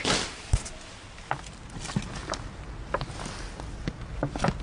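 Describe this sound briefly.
Hands rummaging through discarded items in a bin: record sleeves, plastic, paper and cardboard rustling and crinkling, with scattered knocks and clinks as objects are picked up and set down.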